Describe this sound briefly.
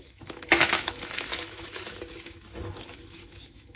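Gym chalk blocks being crushed and crumbled by hand in a heap of chalk powder and broken pieces: irregular crisp crunches and snaps with soft crumbling in between.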